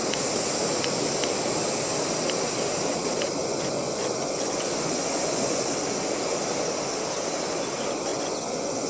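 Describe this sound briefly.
A steady, high-pitched chorus of singing insects over a faint outdoor hiss.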